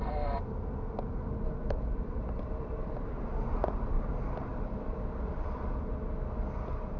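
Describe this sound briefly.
Steady road and engine rumble of a car driving, heard from inside the cabin, with a few light knocks.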